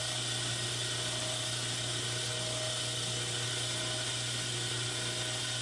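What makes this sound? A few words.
lathe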